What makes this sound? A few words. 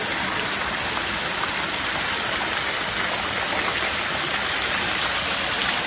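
running water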